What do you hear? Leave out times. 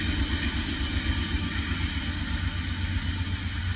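Norfolk Southern GE AC44C6M diesel-electric locomotive pulling away under power, with a steady low engine drone and the noise of steel wheels on rail. The sound slowly fades as it recedes.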